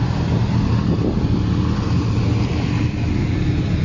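Off-road vehicle engine running steadily at low revs, a constant low rumble.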